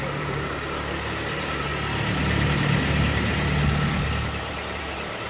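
Mitsubishi Outlander PHEV's petrol engine running while the car stands still: a low steady hum that swells louder in the middle, then eases back.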